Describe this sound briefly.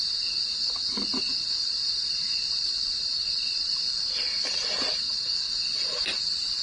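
A steady high-pitched chorus of night insects, crickets, trilling without a break.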